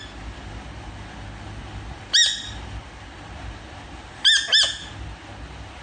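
Squeaky rubber toy squeaking four times, each a short high squeak that rises then falls in pitch: one at the start, one about two and a half seconds in, and a quick pair about two seconds later.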